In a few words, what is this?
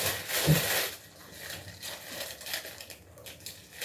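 plastic bag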